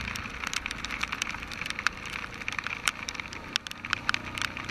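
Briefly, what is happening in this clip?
Heavy rain: dense, irregular sharp clicks of raindrops striking right at the microphone, over the low steady hum of the ATV's engine.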